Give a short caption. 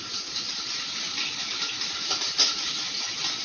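Small whisk stirring a thick cream in a stainless steel bowl.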